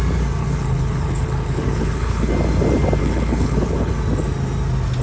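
Side-by-side UTV engine running steadily as the machine rolls slowly along, heard from the seat as a constant low drone.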